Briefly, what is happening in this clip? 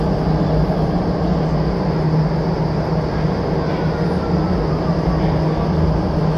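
Vertical wind tunnel for indoor skydiving running at flying speed: a steady rush of air from its fans with a constant low hum underneath.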